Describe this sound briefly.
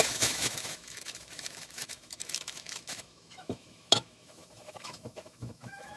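Scattered light clicks and clinks of kitchen utensils against an aluminium cooking pot.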